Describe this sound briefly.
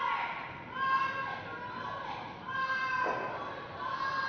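Curlers shouting long, high-pitched sweeping calls to each other as brooms sweep a granite curling stone down the ice.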